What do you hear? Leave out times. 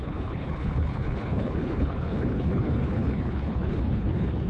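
Diesel engine of a John Deere 644G wheel loader running steadily as the machine drives across the dirt carrying a full bucket of sand, a continuous low engine noise that grows a little louder mid-way.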